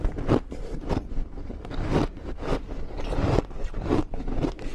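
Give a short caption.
Close-miked crunching and chewing of mouthfuls of crushed slushy ice, packed with rapid crackling crunches, with a metal spoon scraping ice out of a plastic tub.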